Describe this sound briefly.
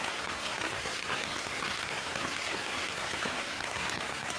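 Steady rain falling, with many individual drops tapping close by on the hat held over the phone.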